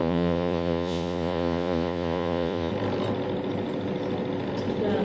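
A steady machine hum with a few constant tones running through it, unchanging throughout.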